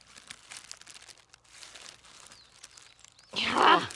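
Plastic-covered hand digging in soil and dry pine needles around a dandelion root: soft, irregular crackling and rustling, with a louder burst near the end.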